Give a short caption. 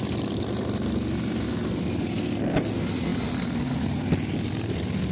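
A procession of big V-twin cruiser and touring motorcycles riding past one after another at low speed. Many engines run together in a steady, overlapping drone.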